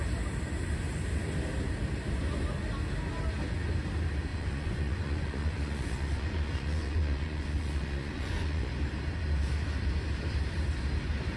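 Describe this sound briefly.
Indian Railways goods train of BOXN open-top wagons rolling past: a steady low rumble of wheels on rail.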